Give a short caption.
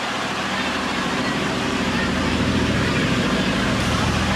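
A riverboat's engine running steadily under way, with water rushing along the hull and the wake splashing against a small canoe alongside.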